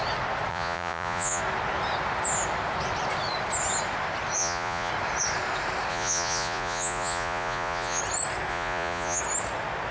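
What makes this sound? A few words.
bird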